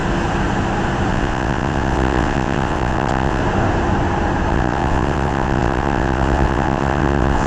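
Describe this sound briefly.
MTR M-Train electric multiple unit running through a tunnel, heard from inside the leading car: a steady rumble of wheels and motors with a constant hum.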